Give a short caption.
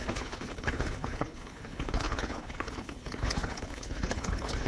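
Canyon Spectral AL 5.0 mountain bike descending a wet, rocky forest trail, heard from an on-bike action camera: tyres rolling and splashing over wet dirt and stones, with many small knocks and rattles from the bike and a heavy low rumble.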